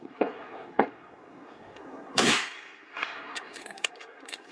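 Gunshots fired at a running wild boar: two sharp, fainter shots in the first second, then a louder shot about two and a half seconds in with a short ring-out. A run of light clicks follows near the end.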